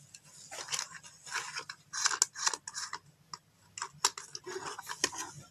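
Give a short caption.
Insulated electrical wires being handled and twisted together by hand to join the neutral connections: irregular scratching and rubbing with small clicks.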